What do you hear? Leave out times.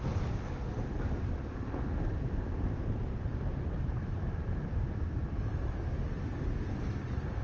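Car driving steadily along a gravel road: a continuous low rumble of tyres on gravel and engine noise.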